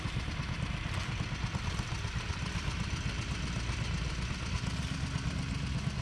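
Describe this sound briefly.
1944 John Deere Model L's 1.1-litre two-cylinder petrol engine running steadily with an even, rapid pulse.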